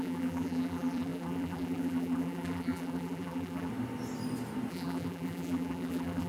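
A steady low machine hum, with a few faint, short, high-pitched squeaks scattered through it.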